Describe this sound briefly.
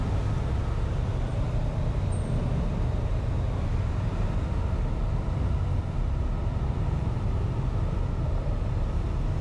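Motorcycle engines running at low speed inside a ferry's enclosed steel vehicle deck: a loud, steady low rumble.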